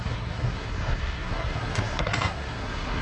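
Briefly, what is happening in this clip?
Steady low rumble of passing street traffic, with faint light knocks of a knife blade cutting through dough onto a wooden board.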